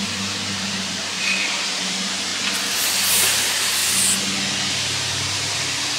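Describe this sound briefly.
Mack EconoDyne turbocharged diesel engine idling.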